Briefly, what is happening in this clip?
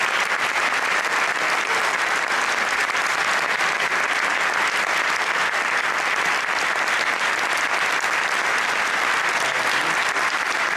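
An audience applauding, with steady, dense clapping that holds an even level.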